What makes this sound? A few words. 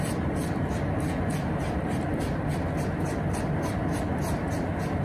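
suede rubbing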